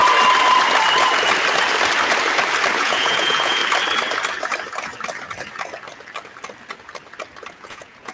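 Large crowd applauding and cheering, with a few held shouts over the clapping. After about four seconds the applause dies away to scattered single claps near the end.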